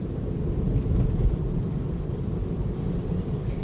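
Steady low road and tyre noise inside the cabin of a Tesla Model 3, an electric car, cruising at about 30 mph.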